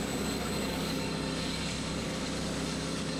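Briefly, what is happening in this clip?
Engine-driven portable sawmill running steadily under load as its blade cuts through a bundle of upright log rounds, sawing off thin wood cookies.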